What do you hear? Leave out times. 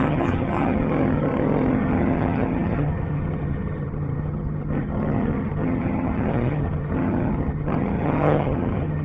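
Dirt bike engine heard close up, revving up and easing off again and again as the rider accelerates, shifts and slows around a motocross track. It is loud throughout.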